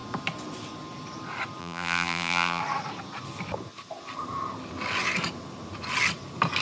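A pen drawn along an aluminium straightedge on a plywood sheet, and the straightedge slid across the board: a few faint scratchy rubbing strokes, the longest a second or so, with light ticks near the end.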